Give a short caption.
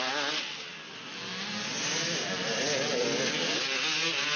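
Dirt bike engine revving up and down over and over as the rider works the throttle on a dirt course, the pitch rising and falling with each change.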